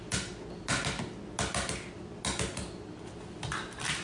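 Hard-boiled egg shell cracking under the fingers, in a few short clusters of sharp crackling clicks.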